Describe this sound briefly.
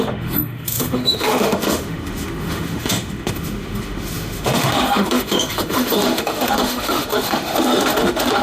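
Metal exhaust pipe clanking and scraping as it is twisted and pulled loose from under the car.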